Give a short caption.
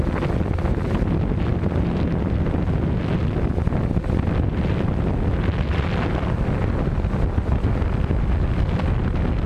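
DJI quadcopter's motors and propellers running, heard through the onboard camera's microphone along with steady wind buffeting.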